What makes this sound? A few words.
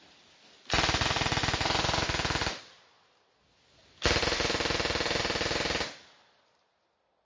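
submachine gun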